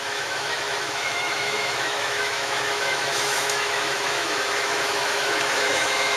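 Steady whooshing hiss over a low hum, the sound of a fan or blower motor running, slowly growing louder.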